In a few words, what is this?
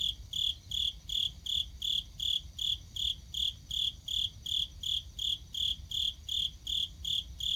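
cricket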